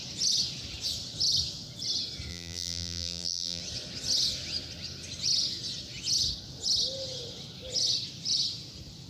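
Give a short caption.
Small bird chirping.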